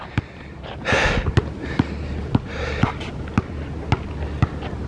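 Basketball bouncing on a hard court: a couple of loose bounces, then steady dribbling at about two bounces a second.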